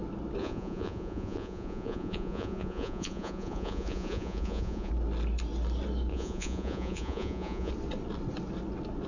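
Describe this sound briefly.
Close-miked crunching and chewing of crisp bamboo shoot pieces: many sharp crackling bites and wet chewing, over a steady low hum.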